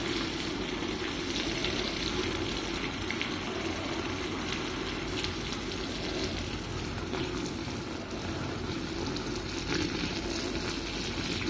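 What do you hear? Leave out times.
Hot water poured in a steady stream from a metal pot into a plastic bucket of laundry, splashing onto the cloth.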